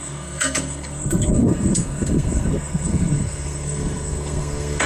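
JCB backhoe loader's diesel engine running steadily, louder and uneven for a stretch in the middle, with a few sharp metallic clanks, the loudest about half a second in and near the end.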